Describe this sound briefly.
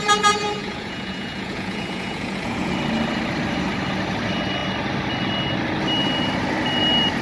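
Scania P360 tractor unit reversing with its DC11 diesel running.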